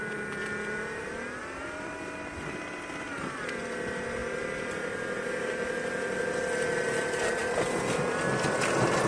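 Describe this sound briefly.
Small 3D-printed remote-control snow blower's motor whining as it throws snow.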